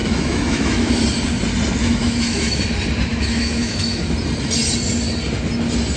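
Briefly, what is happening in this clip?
Union Pacific freight cars rolling past close by, a steady heavy rumble with the clatter of wheels over the rails and short high-pitched wheel squeals now and then.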